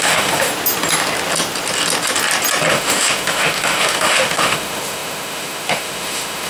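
Small metal nut being spun by hand onto a threaded rod, giving faint, irregular light metallic clicks and ticks for the first four to five seconds, then a single click near the end.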